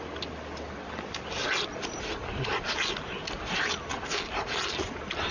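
Irregular scraping and rubbing sounds: a quick run of short strokes beginning about a second in.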